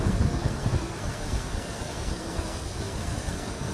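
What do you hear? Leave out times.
Strong wind buffeting the microphone in uneven gusts, over the wash of choppy surf.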